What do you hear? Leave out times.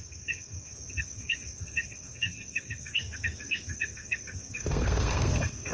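Albino sooty-headed bulbul flapping its wings while held in the hand.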